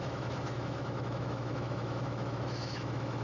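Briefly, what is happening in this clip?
T-72B tank's V-84 twelve-cylinder diesel engine idling, heard from inside the tank as a steady drone with a strong low hum.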